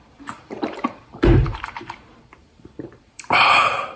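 Gulping water from a plastic bottle, with small clicks and crinkles from the bottle, and a thump about a second in. Then a heavy breath out about three seconds in and shorter breaths near the end, as he pants from the burn of the hot sauce.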